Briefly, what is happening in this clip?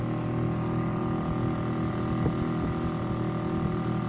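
Small fishing boat's motor running steadily under way.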